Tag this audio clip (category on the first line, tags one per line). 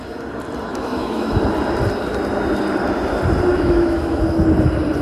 Soundscapes > Urban
vehicle
tram
tampere